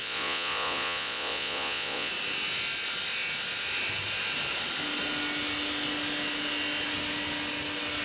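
Loud, steady machinery noise on an aluminium foundry floor, mostly a high hiss, with a steady hum that joins about halfway through.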